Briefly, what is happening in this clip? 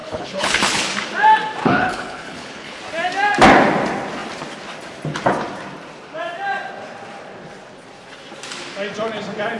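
Indistinct voices of players calling out in a large warehouse hall, with a few sharp knocks or slams.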